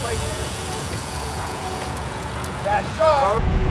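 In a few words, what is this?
wind noise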